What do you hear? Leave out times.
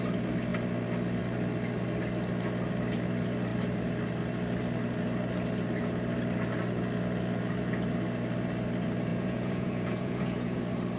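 Reef aquarium equipment running steadily: water trickling and splashing with faint drips, over a constant low hum from the tank's pumps.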